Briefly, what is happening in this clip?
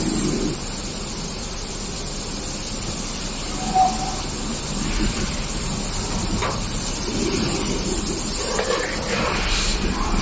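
Electric panel bender running.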